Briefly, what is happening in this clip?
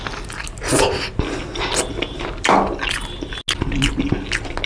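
Close-miked eating of mutton curry and rice by hand: chewing and biting of mutton on the bone, with many sharp, wet mouth clicks and smacks throughout.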